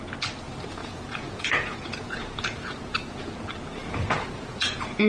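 Close-miked chewing of seafood-boil food, with a few sharp wet clicks and lip smacks. Near the end comes a short hum in the voice, louder than the chewing.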